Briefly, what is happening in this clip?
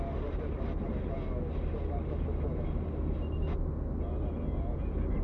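Steady low engine and tyre drone of a car driving on an open road, heard from inside the cabin.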